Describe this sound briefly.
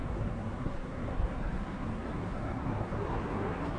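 Wind buffeting the microphone outdoors.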